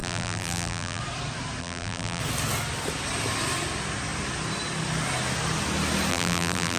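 A steady low motor rumble, even throughout, with a faint hiss above it.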